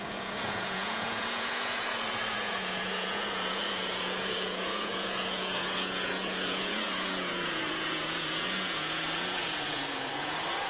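Super stock pulling tractor's turbocharged diesel engine running flat out under load as it drags the weight sled down the track. The sound is loud and steady, with a pitch that wavers a little as the tractor pulls.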